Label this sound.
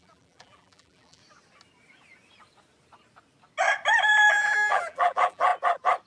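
rooster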